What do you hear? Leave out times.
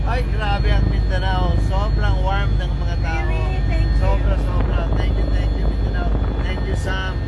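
Helicopter engine and rotor noise heard from inside the cabin: a steady low drone with a few steady whining tones over it.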